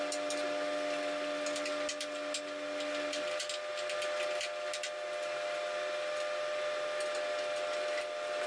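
A Phillips screwdriver backing out the sheet-metal panel screws on a potter's wheel frame: a run of short metallic clicks and scrapes, thick in the first half and again near the end, over a steady high-pitched whistling hum.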